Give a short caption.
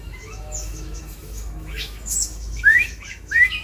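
Young sunbird chirping: a scattering of short, sharp high chirps.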